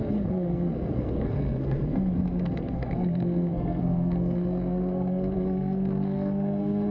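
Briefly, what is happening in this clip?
Renault Clio 172 Cup's 2.0-litre four-cylinder engine heard from inside the cabin while lapping under power. Its note climbs slowly through each gear and drops back at the gear changes several times.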